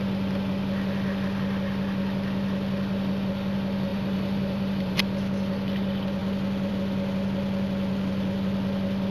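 Vehicle engine idling with a steady hum, heard from the car the deer are being filmed from, with one short click about four and a half seconds in.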